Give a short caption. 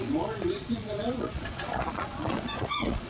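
Caged pet birds chirping faintly.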